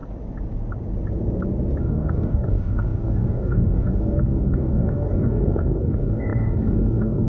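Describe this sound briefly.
Hyundai Kona Hybrid driving.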